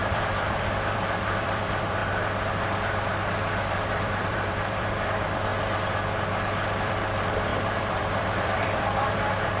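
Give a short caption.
Fire engine running steadily, a constant droning hum with several steady tones.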